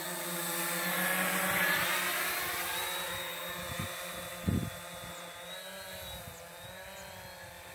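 Quanum Spider 700 multirotor drone flying past: the whine of its electric motors and propellers grows louder and bends in pitch as it passes closest about one and a half seconds in, then fades as it moves away. A short low thump, the loudest moment, about four and a half seconds in.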